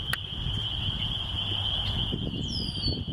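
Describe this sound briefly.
Chorus of spring peepers: a dense, steady high peeping that runs unbroken over a low rumble, with a couple of sharp knocks.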